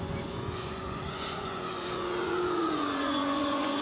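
Electric RC model plane flying past, its motor whine sliding down in pitch as it goes by. Just after four seconds the sound changes abruptly to a louder, higher whine.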